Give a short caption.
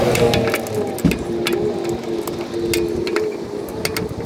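Scattered light metallic clicks and taps as the replacement starter's mounting bolts are started by hand, over a low, wavering hum in the background.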